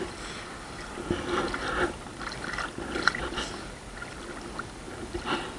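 Small waves lapping and sloshing at a camera held at the waterline: faint, irregular little splashes over a low wash of water noise.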